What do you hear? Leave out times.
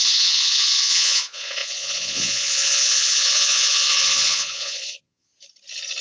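A turning tool cutting a wooden bowl as it spins on a lathe: a steady hiss of shavings coming off.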